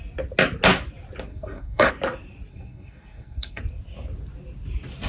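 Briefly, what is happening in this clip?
Sharp clicks and taps of small plastic lip-product tubes being handled and set down.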